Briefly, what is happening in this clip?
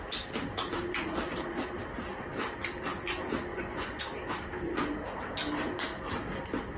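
Close-up eating sounds of a man eating with his fingers: chewing and lip-smacking with many short wet clicks, and fingers picking food off a plate.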